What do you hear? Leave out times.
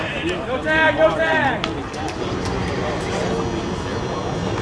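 Ballfield sound between pitches.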